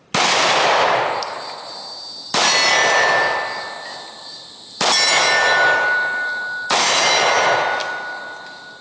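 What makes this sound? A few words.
gunshot and steel target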